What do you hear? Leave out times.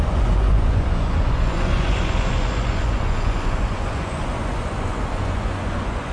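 Street traffic.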